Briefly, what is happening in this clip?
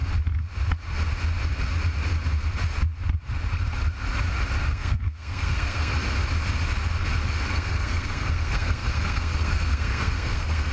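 Motorcycle riding at road speed, heard from a camera mounted on the bike: steady engine drone mixed with wind rushing over the microphone.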